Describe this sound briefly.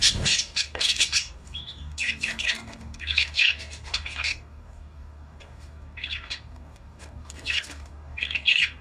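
Budgerigars chattering.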